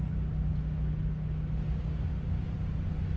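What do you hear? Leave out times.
Steady low mechanical hum over street traffic noise.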